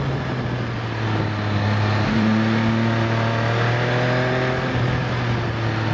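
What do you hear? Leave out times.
Triumph Sprint ST 955i's three-cylinder engine heard from the rider's seat, pulling hard and easing off again and again through the bends, its pitch climbing and falling back several times, over steady wind rush.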